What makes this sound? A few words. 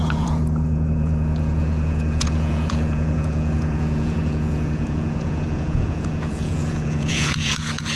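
engine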